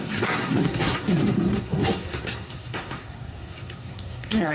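Embossing heat tool switched on with a click about four and a half seconds in, then running steadily: a fan whir with a high whine that rises briefly as it spins up and then holds.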